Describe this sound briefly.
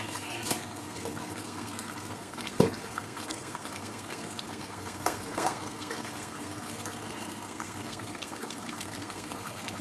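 Goat curry simmering in an open pan: a steady soft bubbling with small crackles and a few sharper pops from the gravy.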